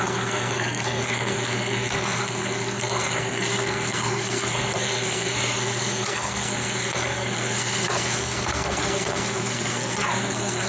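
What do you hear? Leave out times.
Food sizzling as it is stir-fried in a nonstick frying pan, a metal spatula stirring and scraping through it with scattered sharp clicks against the pan.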